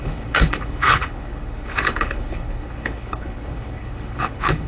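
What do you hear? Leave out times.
Irregular faint clicks and taps of plastic and metal parts being handled as the wiring is tucked in and the box magazine's feed is fitted into a G&P MK46 airsoft replica.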